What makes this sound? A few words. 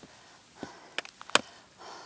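breathing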